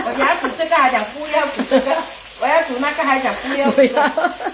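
Sambal chili paste sizzling in a wok as it is stirred with a wooden spatula, with a woman's voice talking over it.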